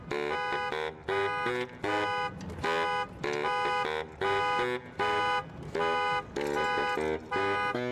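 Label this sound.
car alarm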